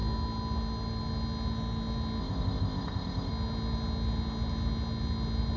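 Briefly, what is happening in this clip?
Outdoor unit of a 2022 Fujitsu Halcyon ductless mini-split heat pump running during a defrost cycle. It makes a steady hum with fainter high, whining tones over a low rumble.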